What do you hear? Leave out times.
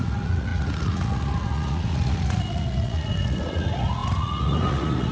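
A stream of motorcycles, mostly Harley-Davidson V-twin cruisers, rumbling past at parade speed. Above the engines a siren wails.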